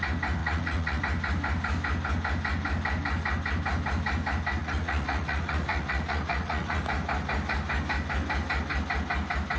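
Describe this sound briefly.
Small old tractor engine idling steadily with a fast, even chugging beat.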